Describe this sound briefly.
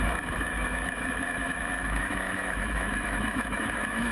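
Small off-road motorcycle engine running steadily on the move.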